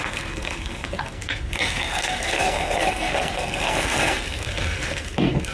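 Plastic packaging crinkling and rustling as the wrapping is pulled off a coffee grinder's bean hopper, with a sharp knock near the end.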